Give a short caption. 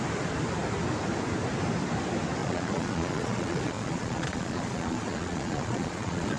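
Steady, even rushing noise outdoors.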